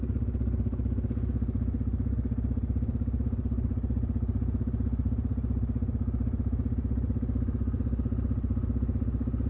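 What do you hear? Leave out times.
Small engine of a handlebar-steered ride-on vehicle running as it travels along, its note wavering with speed.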